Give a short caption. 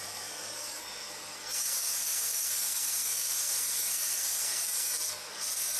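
Neakasa P0 Pro pet grooming vacuum running, its brush head drawn through a cat's fur: a steady motor hum under a strong airy hiss.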